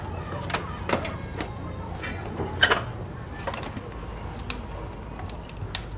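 A series of sharp metallic clicks and clanks as a small motorcycle is handled and wheeled by hand, the loudest knock about two and a half seconds in, over a low steady rumble.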